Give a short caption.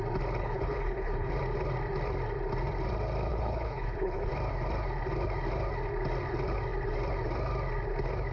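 Go-kart engine idling steadily while the kart stands still.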